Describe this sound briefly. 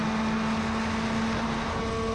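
Yamaha KT100 two-stroke kart engine with can muffler running at high revs.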